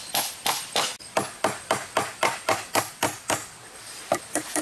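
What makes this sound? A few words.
hand tool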